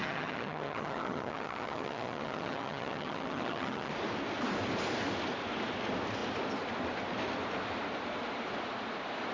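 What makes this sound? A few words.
rushing water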